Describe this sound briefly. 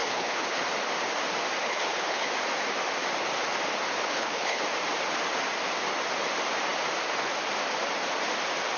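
Waterfall cascading down tiers of rock: a steady, even rush of falling water.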